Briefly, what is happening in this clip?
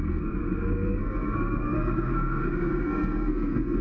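Motorcycle engine running at road speed.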